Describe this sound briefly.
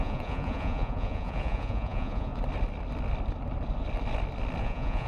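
Motorbike riding at speed: steady, loud rush of wind and engine noise with no breaks.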